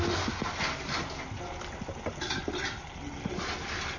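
Chicken wings and sliced onions sizzling in a pan with soy sauce, a steady hiss with a few light clicks.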